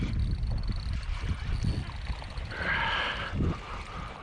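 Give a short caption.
Wind buffeting the action-camera microphone and water sloshing against a plastic kayak as a hooked snapper is brought aboard and netted.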